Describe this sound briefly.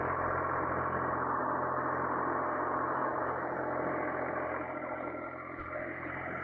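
International Harvester 385 diesel tractor engine running steadily while pulling a rotary cutter (bush hog) through pasture grass.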